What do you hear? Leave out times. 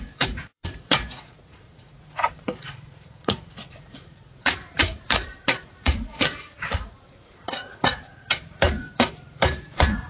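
Machete chopping the fibrous husk of a young green coconut, trimming it down to open it for drinking.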